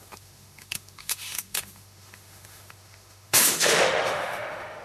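A single loud shotgun shot fired at a flying mourning dove, about three and a half seconds in, its sound rolling away over a second and a half. A few short sharp clicks come a second or two before it.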